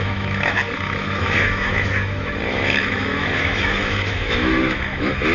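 Motocross motorcycle engine revving hard as the bike accelerates toward a jump ramp and takes off, its pitch rising sharply about two and a half seconds in and again near the end.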